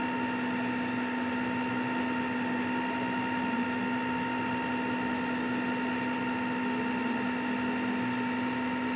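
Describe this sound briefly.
Multi-Chef food processor motor running steadily at speed 4 whipping eggs, with a steady whine.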